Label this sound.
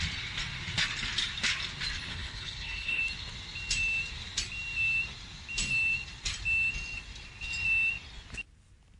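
level crossing signal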